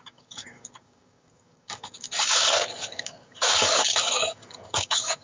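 Nylon pinned hinge scraping and crunching against balsa wood as it is forced into a cut hinge slot. It will not seat because it is being pushed in the wrong way round. It is quiet for about two seconds, then comes a series of short scrapes and a sharp click near the end.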